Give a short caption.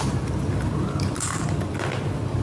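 Dry, brittle roasted multani mitti (Fuller's earth clay) cracking as it is bitten.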